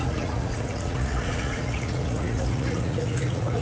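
Reef aquarium water circulating: an even trickle of running water over a steady low pump hum.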